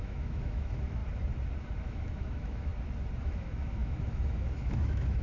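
Steady low rumble of a moving double-decker bus, its engine and road noise heard from inside the upper deck, with a brief louder rush about four and a half seconds in.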